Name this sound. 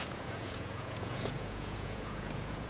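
insect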